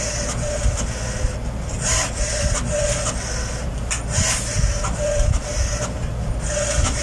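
HP Smart Tank 515 inkjet printer printing a colour-heavy image: the print head carriage runs back and forth with a scratchy whir, broken by short pauses every two seconds or so.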